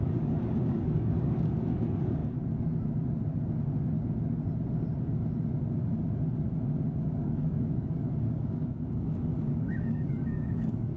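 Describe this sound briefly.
Steady airliner cabin noise inside a Lufthansa Airbus A340-300 in flight: an even low rumble of engines and rushing air. The hiss above it thins and returns abruptly a few times.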